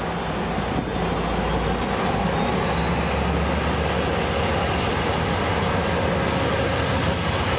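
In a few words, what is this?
passenger train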